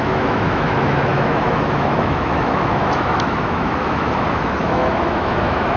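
Steady outdoor background noise with a faint low hum, broken by two light ticks about three seconds in.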